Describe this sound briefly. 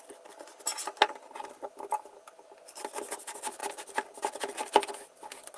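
Scattered metallic clinks and short scraping strokes of a kitchen knife and sharpening equipment being handled.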